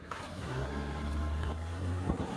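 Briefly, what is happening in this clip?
Wind buffeting the microphone of a camera riding in a moving follow car, over road and tyre noise.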